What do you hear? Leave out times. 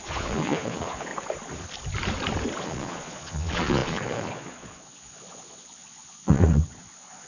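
Kayak paddle strokes splashing.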